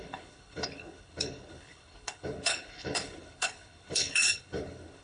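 A utensil clinking against a bowl in a string of sharp taps, about one to two a second and loudest near the end, as soaked poha (flattened rice) is scooped and knocked out into a larger bowl.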